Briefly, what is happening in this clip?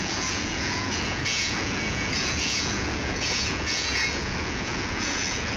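Freight train tank cars rolling past: a steady heavy rumble of steel wheels on rail, with short high-pitched wheel squeals coming and going.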